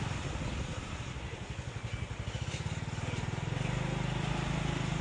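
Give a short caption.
Motorcycle taxi's small engine running as the bike rides along a street, heard from the pillion seat.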